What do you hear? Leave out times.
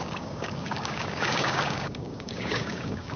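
Lake water splashing and sloshing as a snorkeler moves and feels around in it.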